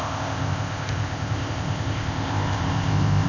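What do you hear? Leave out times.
Low, steady engine note of a slow-moving car.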